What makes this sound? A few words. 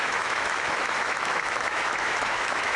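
audience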